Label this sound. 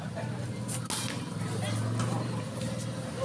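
volleyball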